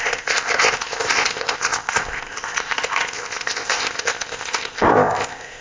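Packaging crinkling and tearing as a new BT30 collet chuck is unwrapped by hand, a steady patter of small crackles, with one short louder sound near the end.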